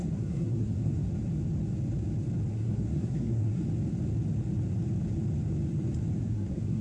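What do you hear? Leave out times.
Steady low-pitched cabin noise inside an Emirates Boeing 777-300ER in flight. It is the even drone of its GE90 engines and airflow heard from a window seat.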